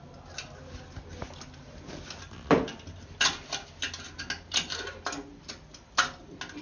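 Irregular clicks and knocks of a hand groping inside a porcelain toilet's drain, trying to grab an object lodged in the trap, with a few louder knocks about two and a half, three, four and a half and five and a half seconds in.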